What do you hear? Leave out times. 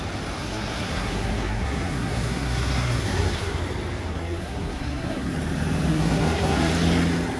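Road traffic passing on a wet road: cars and vans go by one after another, each swelling with tyre hiss over a low engine rumble.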